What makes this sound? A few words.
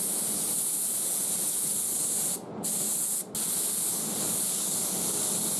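spray gun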